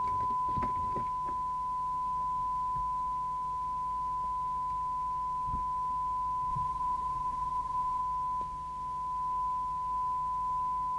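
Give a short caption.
A steady 1 kHz test tone from an FM CB receiver, the demodulated tone of a signal generator feeding the set while it is aligned against a SINAD meter.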